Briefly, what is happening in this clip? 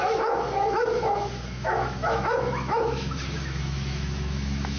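Boston Terriers barking and yipping in short runs.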